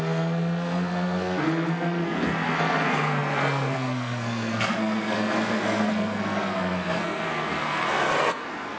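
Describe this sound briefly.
Ferrari supercar engine revving on the street, its pitch climbing and falling several times as the car pulls away.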